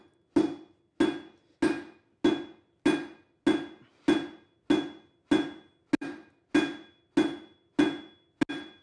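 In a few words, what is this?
hammer and anvil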